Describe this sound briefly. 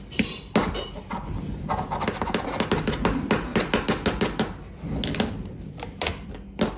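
Plastic alcohol markers clicking and clattering as a marker is swapped.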